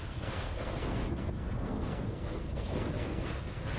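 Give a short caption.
Wind rushing over an action camera's microphone at speed on a ski slope.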